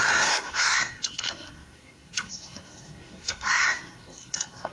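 A crow cawing three times in harsh, rasping calls, with a few sharp clicks in between from tools being worked on the engine.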